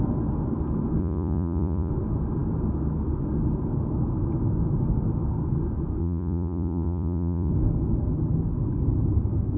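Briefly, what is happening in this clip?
A car driving at a steady pace: a constant low rumble of tyre and engine noise with a faint hum, unchanging throughout.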